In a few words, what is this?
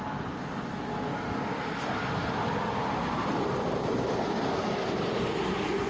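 wind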